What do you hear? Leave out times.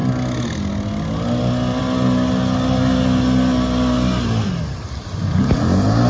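ATV engines running and revving in deep creek water.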